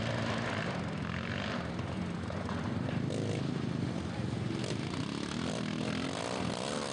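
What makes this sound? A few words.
motorcycle engine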